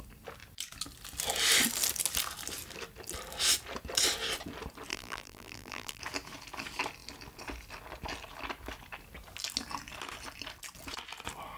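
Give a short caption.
Close-miked eating sounds.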